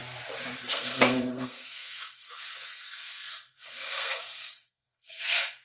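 Foam brush swishing back and forth across a vinyl-wrapped wooden cornhole board, spreading a coat of water-based polycrylic. About five strokes, the first the longest and loudest.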